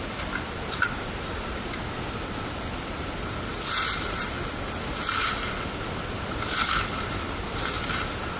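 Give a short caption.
A steady, high-pitched chorus of insects that shifts slightly in pitch a couple of times.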